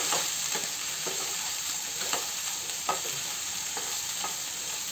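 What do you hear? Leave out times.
Chopped okra sizzling in hot oil in a coated kadhai while a spatula stirs it.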